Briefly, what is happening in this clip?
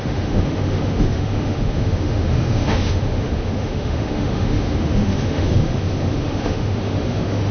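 Inside the cabin of a NABI 60-BRT articulated bus on the move: steady hum of its Cummins Westport ISL G natural-gas engine under road and tyre noise.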